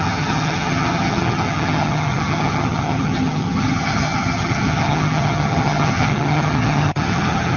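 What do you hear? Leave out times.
Heavy diesel engine of earthmoving machinery running under load.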